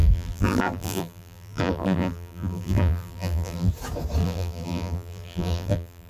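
Tubular socket wrench scraping and knocking on a stuck screw in a chainsaw's air-filter cover as it is forced loose, in irregular rubs and clicks. Near the end a rooster crows.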